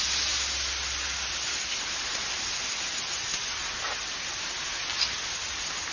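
Grasshopper stridulating: a fast, even train of high-pitched chirps that stops for about half a second around two seconds in, then carries on.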